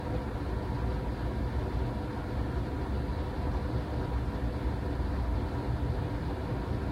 Recorded the air conditioner in our room while in Amman/Jordan last summer with HQ Recorder for iOS.
room, atmosphere, dormitory, ambiance, summer, air-conditioner, hot, cold, ambient, AC, weather, conditioner, dorm, field-recording, ambience, air, Amman, cool, Jordan